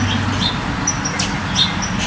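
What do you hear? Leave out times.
American red squirrel calling in agitation.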